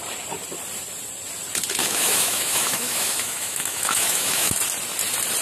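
Rustling and crackling in dry grass and leaves close to the microphone, starting about a second in, with scattered clicks and one sharper knock about four seconds in.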